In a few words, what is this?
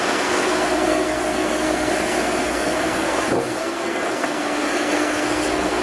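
excavator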